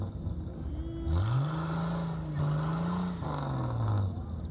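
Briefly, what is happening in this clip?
Off-road jeep's engine revved hard in repeated surges.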